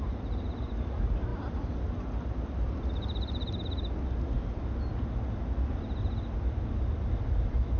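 Steady low rumble of a jet airliner climbing away after takeoff. A high, buzzy insect trill repeats three times over it, loudest about two and a half seconds in.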